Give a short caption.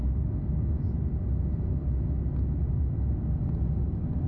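Airbus A350 cabin noise in the climb after takeoff, heard from a window seat over the wing: a steady low rumble of the Rolls-Royce Trent XWB engines and rushing air, with faint steady high whine tones above it.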